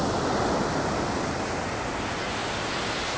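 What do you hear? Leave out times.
Heavy surf from a stormy sea: big waves breaking and washing up a sandy beach in a continuous roar.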